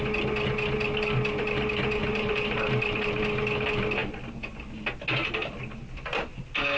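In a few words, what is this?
sewing machine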